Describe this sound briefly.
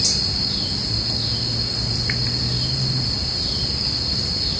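Insects droning steadily in a continuous high-pitched whine.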